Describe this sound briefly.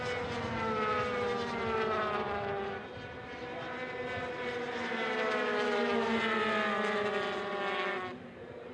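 KTM 125cc two-stroke race bikes' engines at high revs.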